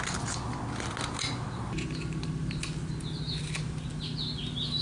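Carving knife paring thin shavings from a small piece of soft white fir: a series of light scraping cuts, with a couple of sharper clicks about a second in.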